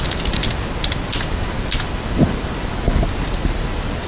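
Computer keyboard typing: a quick run of keystrokes at the start, then a few scattered single key presses.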